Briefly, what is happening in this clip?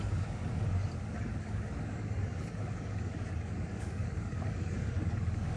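Heavy diesel earthmoving machinery running steadily, a low even engine note under a broad mechanical rumble.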